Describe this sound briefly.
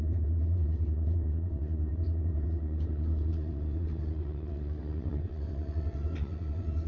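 Steady low rumble of a passenger train carriage running along the rails.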